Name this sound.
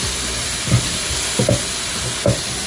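frying food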